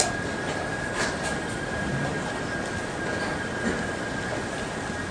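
Steady playing-hall ambience with a faint high-pitched tone running throughout. Scattered sharp clicks of wooden chess pieces and clock buttons are heard, with a louder knock of a piece being moved near the end.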